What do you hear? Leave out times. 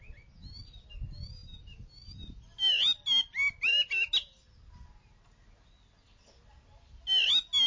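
Oriental magpie-robin (kacer) singing.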